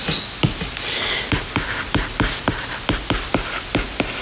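Stylus tip tapping and clicking on a tablet's glass screen while handwriting: a dozen or more faint, light ticks at an irregular pace.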